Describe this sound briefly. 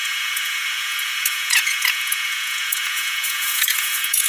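Light clicks and taps of hands handling a circuit board and small parts over a steady thin hiss.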